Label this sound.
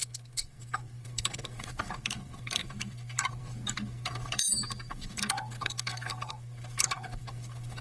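wrench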